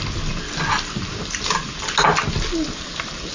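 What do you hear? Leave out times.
Meat sizzling in an electric tabletop grill pot, with chopsticks and bowls clicking now and then.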